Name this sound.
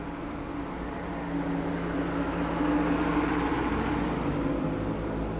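subway train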